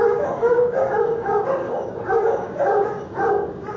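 Dog barking repeatedly in a shelter kennel, about three short barks a second.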